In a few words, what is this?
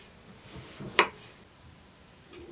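knife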